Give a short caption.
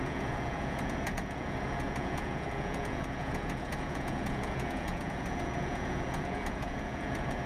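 Kirovets K-700A tractor's V8 diesel engine running steadily under load while pulling a disc harrow, heard from inside the cab.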